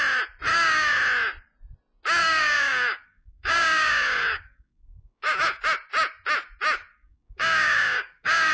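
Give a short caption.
Hand-blown crow call sounding a series of loud, harsh imitation crow caws in groups of two or three, each caw falling slightly in pitch, with two quick runs of short, clipped caws.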